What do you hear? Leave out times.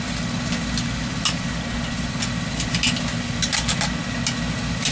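A .45 pistol magazine being loaded by hand, each cartridge pressed into it with a sharp metallic click, at an irregular pace. A steady low hum runs underneath.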